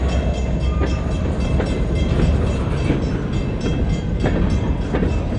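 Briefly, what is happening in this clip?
Vermont Railway freight train of covered hopper cars and bulkhead flatcars rolling past, wheels clacking steadily over the rail joints under a continuous rumble.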